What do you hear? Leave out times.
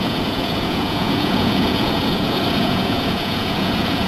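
BR Britannia-class 4-6-2 steam locomotive 70013 Oliver Cromwell working hard with a train, its exhaust chuffing as it approaches.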